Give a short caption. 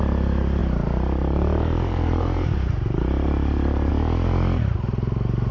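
Single-cylinder trail motorcycle engine running close to the microphone while the bike is ridden.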